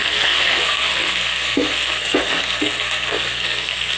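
Prawns sizzling in hot oil in a steel pot while a wooden spatula stirs them, with a few short knocks and scrapes of the spatula against the pot.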